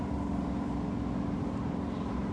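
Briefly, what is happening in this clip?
Interior running noise of a Kawasaki C151 metro train travelling at speed: a steady low hum with a constant higher tone over the rolling rumble of the wheels on the rails.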